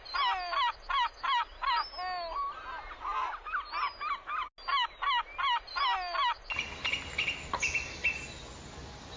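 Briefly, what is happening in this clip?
A run of edited animal calls.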